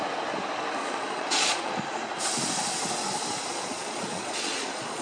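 Diesel multiple unit running at a station platform, with sharp air hisses about one and a half seconds in, a longer hiss from about two and a half seconds, and another near the end.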